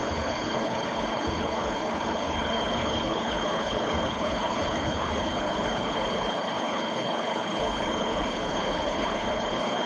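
Electric food processor motor running steadily with a high whine, its blade churning cooked chickpeas and beet into a thick hummus paste; it stops suddenly at the very end.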